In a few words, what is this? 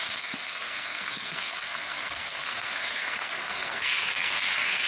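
frying chicken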